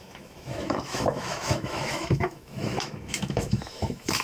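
Cardboard shoebox being handled and opened and a pair of shoes lifted out: a scatter of light knocks and scrapes with rustling between them.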